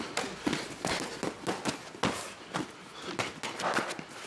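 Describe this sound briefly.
Muay Thai sparring: punches and kicks landing on boxing gloves and shin guards as irregular sharp smacks, with bare feet stepping on a foam mat.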